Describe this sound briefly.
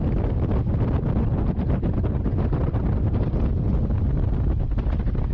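Heavy wind buffeting the microphone held outside a moving Class S11 diesel multiple unit, over the train's steady running noise.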